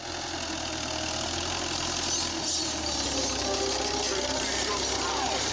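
Fiat New Holland 640 tractor's diesel engine running steadily under load as it pulls a disc harrow through tilled soil. A voice is briefly heard near the end.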